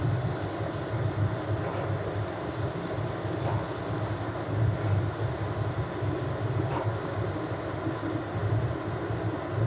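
A steady low hum runs throughout while a steel spoon stirs and scrapes onion-and-spice masala frying in oil in a metal kadai, with brief bursts of higher hissing in the first half.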